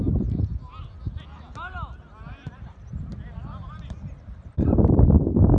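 Footballers' shouts and calls on a training pitch, with scattered thuds of the ball being kicked, over wind rumble on the microphone. The rumble starts again suddenly and louder near the end.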